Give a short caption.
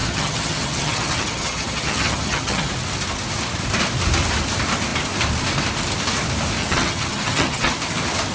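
Heavy rain pouring down steadily in a thunderstorm.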